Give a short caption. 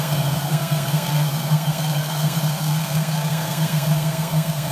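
Pratt & Whitney PT6 turboprop engine of a Daher TBM running steadily at ground idle.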